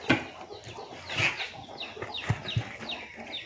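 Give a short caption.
Birds calling in a quick series of short, high, falling chirps, likely chickens, with a few sharp knocks from handling in between.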